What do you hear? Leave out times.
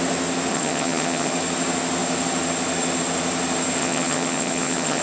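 Cabin noise of a de Havilland Canada DHC-6 Twin Otter's two Pratt & Whitney PT6A turboprop engines in flight: a steady propeller drone with a high turbine whine.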